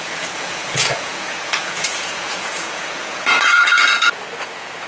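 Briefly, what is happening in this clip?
Loose steel parts of a rusty small diesel engine clinking and knocking as it is dismantled by hand.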